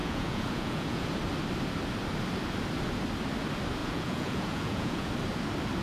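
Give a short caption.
Waterfall: water rushing down in a loud, steady, unbroken wash of noise.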